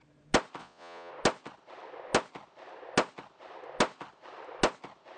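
Bul Armory Axe C Hatchet 9mm pistol firing seven shots at a steady pace, a little under a second apart, each with a short echo.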